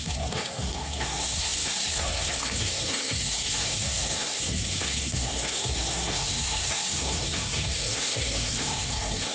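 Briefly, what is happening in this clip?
Sliced leeks sautéing in hot oil in a stainless steel stockpot, a steady sizzle, stirred with a wooden spatula.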